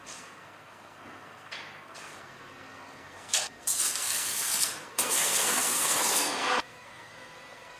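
Electric arc welding on a steel frame: a brief arc strike about three and a half seconds in, then two welds of about a second and a second and a half, each stopping sharply, tacking a wrought-iron scroll ornament into the frame. Before the welding come a few light knocks of metal being positioned.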